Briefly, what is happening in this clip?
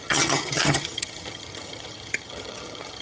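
Small handling sounds at a workbench.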